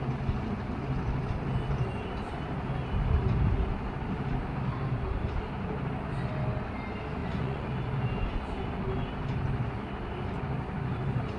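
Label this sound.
machine hum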